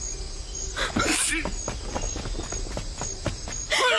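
A dog barks once about a second in, followed by a string of quick, light footsteps.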